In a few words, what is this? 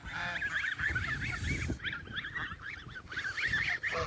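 goose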